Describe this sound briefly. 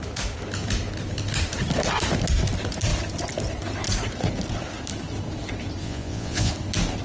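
A German Shepherd and a Schipperke puppy scuffling over a toy: claws clicking and scrabbling on hard tile, with scattered knocks.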